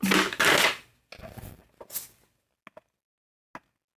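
Paper pattern booklet rustling and crinkling as it is handled close to the microphone: two short loud rustles in the first second, then a few faint ticks of paper.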